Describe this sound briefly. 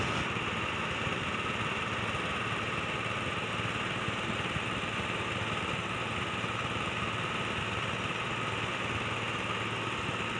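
Hammer-mill husk grinder running steadily at speed, pulverising rice husks into fine bran meal.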